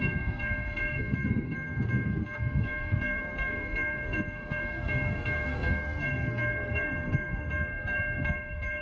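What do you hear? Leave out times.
Railroad grade-crossing bell ringing rapidly and steadily over the rumble and clatter of freight cars rolling past.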